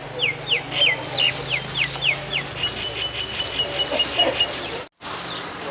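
A bird calling repeatedly with short, high, falling notes, about three a second. About three seconds in it switches to a fast run of rapid notes at one pitch that lasts until about four and a half seconds. The audio cuts out for an instant just after five seconds.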